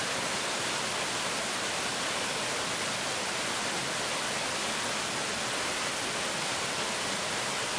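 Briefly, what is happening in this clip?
Steady rush of spring meltwater cascading over rocks in a stream and waterfall, a continuous even noise of falling water.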